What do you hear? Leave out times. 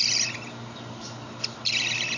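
Baby budgerigar chirping repeatedly while being hand-fed from a syringe.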